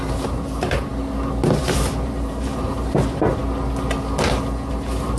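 A few light knocks and clacks from a lidded plastic food container being handled and set down on a kitchen counter, over a faint steady hum.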